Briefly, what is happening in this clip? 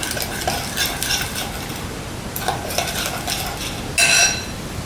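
Metal spoon stirring a wet spice paste in a glass bowl, with irregular clinks and scrapes as the spoon strikes the glass, each clink ringing briefly.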